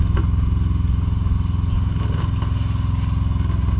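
Fishing boat's engine running steadily, a low even drone with a fast regular pulse.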